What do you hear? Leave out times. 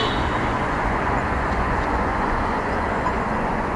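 Steady outdoor street noise of passing vehicles, slowly fading.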